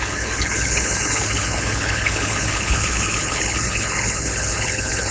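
Water pouring from a plastic container into a bucket, splashing steadily, over the low hum of a bilge pump submerged in the bucket as it pumps the water up a hose into the fresh water tank.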